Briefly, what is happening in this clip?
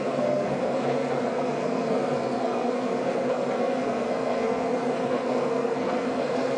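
Smithy Granite G1324 mill/lathe combination machine running its spindle at steady speed, with an even motor hum and whine.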